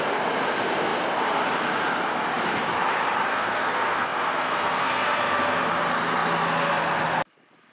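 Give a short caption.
SEPTA AEM-7 push-pull train passing close by at speed: a loud, steady rush of wheels on rails.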